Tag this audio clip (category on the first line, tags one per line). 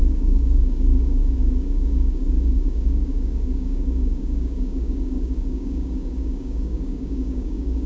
Sound effects > Objects / House appliances
field-recording
gong
percussion
hit
metallic
fence
metal
impact